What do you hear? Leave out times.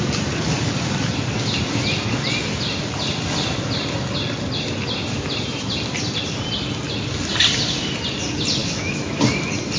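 Outdoor ambience.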